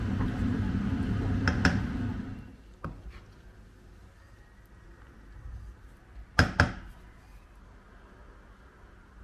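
A steady low hum, like a small motor or fan running, cuts out about two seconds in, just after a pair of clicks. Later come two sharp knocks close together, then only quiet room tone.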